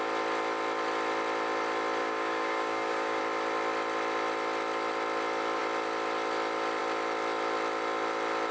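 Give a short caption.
21-gallon Central Pneumatic air compressor running steadily at an even pitch, its pump filling the tank while the pressure climbs toward the pressure switch's cut-out at just over 100 psi.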